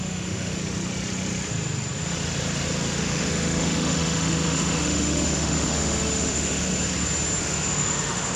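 A steady low engine drone, its pitch wavering slightly, under a thin high steady tone.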